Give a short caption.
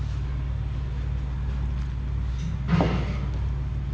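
A hand mixing water into maize flour in a plastic bowl: faint squishing and rustling as the fingers work the damp flour.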